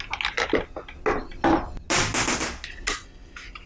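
Pen box and its cardboard packaging being handled: a string of light taps and clicks with rustling swishes, and a sharp click about three seconds in.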